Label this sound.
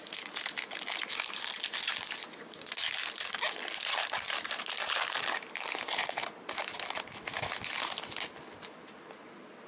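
card pack wrapper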